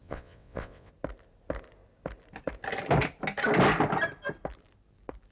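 A run of short, dull thuds, about two a second, with a louder noisy burst lasting a second or so just past the middle.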